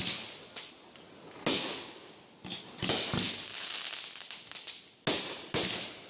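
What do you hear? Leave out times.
Fireworks display at close range: a rapid, irregular series of loud bangs from aerial shells bursting overhead, with crackling between them.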